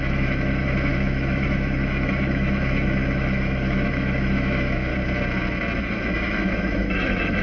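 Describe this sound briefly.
Quad (ATV) engine pulling away.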